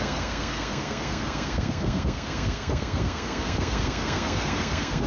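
Category 5 Hurricane Irma's wind and driving rain blowing in a steady loud rush. From about one and a half seconds in, repeated short gusts buffet the microphone.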